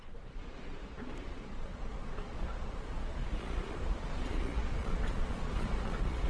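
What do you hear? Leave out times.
Loud steady rushing noise with a deep low rumble, growing gradually louder.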